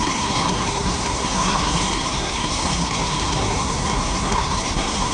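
Tap water running steadily into a stainless steel sink and down the drain, while a green abrasive scrubber pad is rubbed on the wet steel to sand out stains and marks (regraining the sink).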